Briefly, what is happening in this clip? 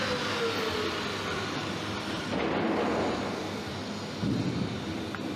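Steady, loud rushing noise of workshop machinery in a boat-building shed.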